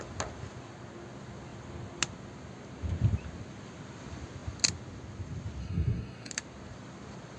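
Pliers clicking and snapping on the plastic outlet fitting of a cooler water pump as the broken spout is broken off. There are scattered sharp clicks, several of them a second or more apart, and two brief low scuffs of handling near the middle.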